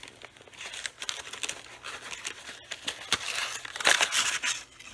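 Paper being handled, rustling and crinkling in irregular bursts, loudest about four seconds in.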